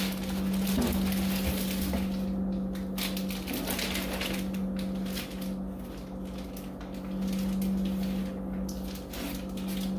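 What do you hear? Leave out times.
Plastic bags and packaged lab supplies being handled and rummaged through in a cardboard box: irregular crinkling and clicking.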